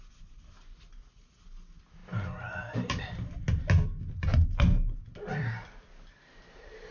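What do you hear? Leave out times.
Hands working a chrome shower-valve trim plate onto a tiled wall: scattered clicks and knocks of metal and fingers against the plate and tile, rubbing, and two stretches of low rumbling handling noise.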